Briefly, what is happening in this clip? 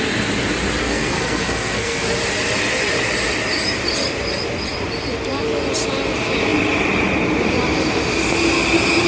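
Metro-North M8 electric multiple-unit train pulling out of the station.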